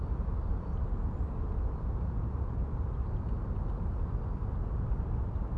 langenfeld, further moor, kleine gewässer
das rauschen der naheliegenden autobahn
feines plätschern kleiner gewässer im moor
am frühen abend
soundmap nrw/ sound in public spaces - social ambiences - in & outdoor nearfield recordings